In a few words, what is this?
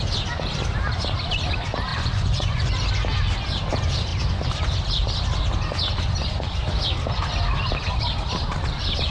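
birds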